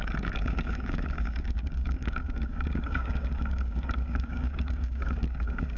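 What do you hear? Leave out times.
Mountain bike ride on a dirt forest trail heard through an action camera: loud steady wind buffeting and tyre rumble, with frequent small rattles and knocks from the bike over rough ground.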